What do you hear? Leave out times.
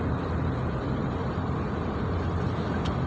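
Steady road and engine noise from inside the cabin of a moving car.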